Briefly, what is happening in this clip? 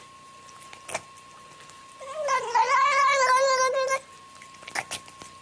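Domestic tabby cat caterwauling.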